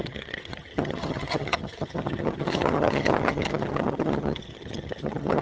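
Wind buffeting the camera's microphone on a river raft, loudest in the first half-second, with scattered knocks as the camera is handled.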